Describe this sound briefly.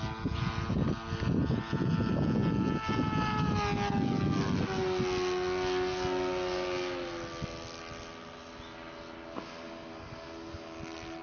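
Engine of a Great Planes U Can Do 3D .46 radio-controlled aerobatic model plane flying overhead.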